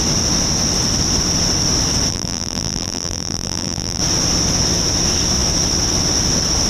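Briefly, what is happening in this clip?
Steady, high-pitched chorus of insects: one continuous, unbroken drone.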